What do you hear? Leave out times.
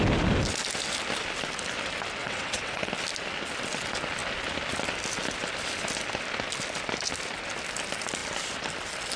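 Rain falling on a tent, heard from inside, with sharp ticks of drops throughout.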